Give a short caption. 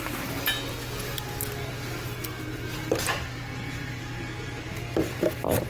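Scattered knocks and clunks as a Nilfisk-Advance pump motor is handled and turned over.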